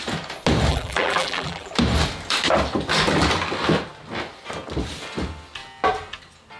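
A mosaic-tiled kitchen benchtop being broken apart: a string of sharp knocks and cracks, roughly one every second, as tiles and the board beneath give way and pieces clatter down.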